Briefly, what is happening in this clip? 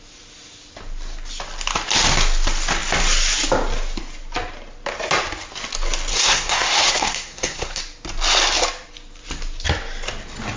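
Foil trading-card pack wrappers crinkling and tearing.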